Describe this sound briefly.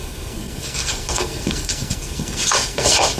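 Paper flashcards being handled and slid over one another on a table: soft rustling and scraping.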